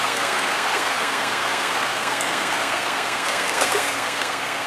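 Steady hiss of creek water running over rocks, with a faint click about four seconds in.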